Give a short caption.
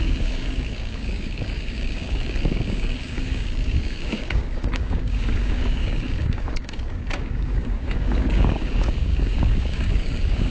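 Mountain bike rolling fast over a dirt singletrack: continuous rumble and rattle of tyres and frame, with wind buffeting the chest-mounted camera's microphone and a few sharp knocks from bumps.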